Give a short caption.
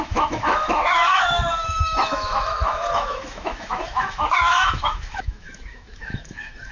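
Chickens clucking and calling in a run of loud, sharp calls.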